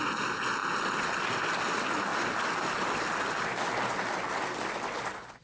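Audience applauding: a dense, steady round of clapping from a seated crowd that cuts off suddenly near the end.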